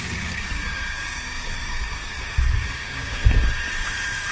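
Half-horsepower automatic water pump running steadily with a constant whine while water flows from an open tap. Two dull low thumps come about two and a half and three and a half seconds in.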